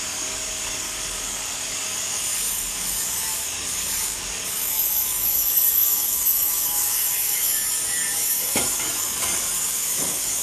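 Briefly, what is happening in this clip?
Steady hiss of workshop machinery and air.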